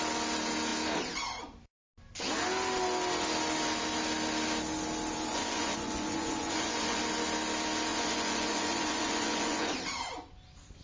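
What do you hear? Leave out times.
Small electric pressure washer's motor and pump running while the lance sprays water onto concrete, with a hiss from the spray. Its pitch dips briefly as it comes under load each time it starts.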